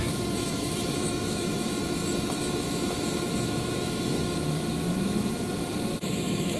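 DJI Phantom 3 Pro quadcopter hovering, its propellers making a steady multi-tone hum, with one tone rising slightly about five seconds in.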